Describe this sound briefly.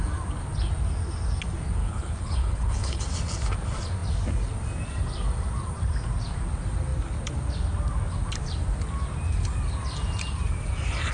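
Muddy shallow water splashing and sloshing in repeated bursts as hands grab fish in it, over a steady low outdoor rumble.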